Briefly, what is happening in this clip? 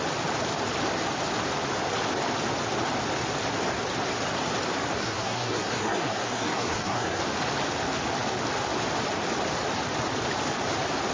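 Small forest stream rushing and splashing down a series of little cascades over rocks: a steady, unbroken rush of water.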